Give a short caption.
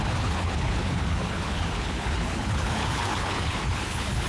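Wind rumbling on the microphone over the hiss of city traffic on wet roads.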